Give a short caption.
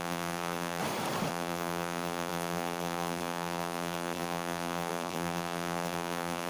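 Steady rush of a shallow river flowing past boulders.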